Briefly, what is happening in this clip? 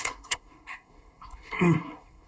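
Eating sounds from a fast mukbang of nasi Padang: scattered sharp clicks and smacks of mouth and food.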